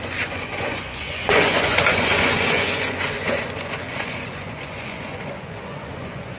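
Mountain bike rolling past on a dirt trail: tyre noise on the dirt that rises suddenly about a second in, with a sharp click soon after, then fades as the bike rides away.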